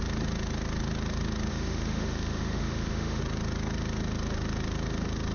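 Anbull 7.5 hp 223cc single-cylinder four-stroke engine running steadily at speed under load, driving a long-tail mud-motor surface drive on a jon boat during its break-in. A steady hiss runs above the engine note.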